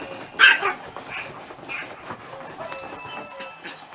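A dog barks once, short and sharp, a little over half a second in. Quieter small knocks and scuffles follow.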